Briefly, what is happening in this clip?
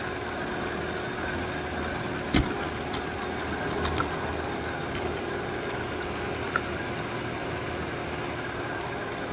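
Robot vacuum running as it moves across the floor: a steady motor hum with a high whine over it, broken by a few sharp knocks.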